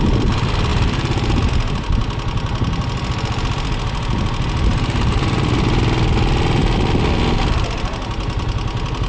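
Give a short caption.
Motorcycle running on the road.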